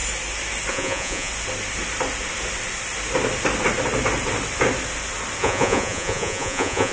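Short knocks and rattles of metal parts as an orthopedic operating table's extension arm is moved and adjusted by hand, clustered in the second half, over a steady high hiss.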